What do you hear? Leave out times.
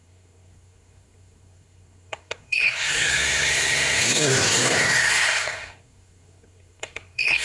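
ProMark VR toy quadcopter's four motors and propellers spinning up to a loud whine, its pitch rising and wavering with the throttle.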